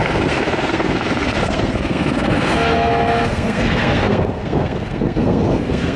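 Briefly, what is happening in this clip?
Eurocopter helicopter flying display manoeuvres overhead: the beating rotor noise rises and falls as it banks and turns.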